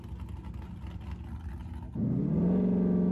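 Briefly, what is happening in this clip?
Twin-turbocharged 2019 Ford Mustang GT's 5.0 V8 doing a burnout: the engine revs hard.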